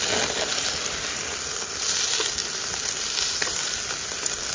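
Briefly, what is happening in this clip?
Steak sizzling and spitting as it fries in a hot pan.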